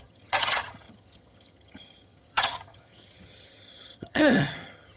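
A man coughing three times while eating, each a short harsh burst. The last and loudest ends in a falling voiced grunt.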